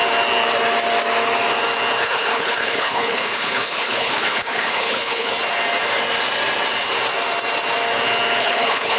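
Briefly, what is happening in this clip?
Corded electric Toro Ultra blower vac in vacuum mode.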